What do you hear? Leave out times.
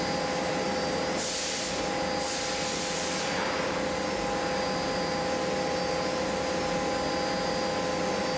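CNC machining center spindle running at speed as a small end mill profiles a small clamped block: a steady whine with several fixed tones over a constant rushing noise.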